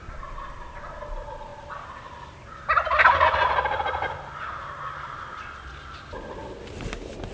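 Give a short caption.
Wild turkey gobblers gobbling on the roost.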